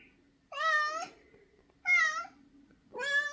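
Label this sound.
cat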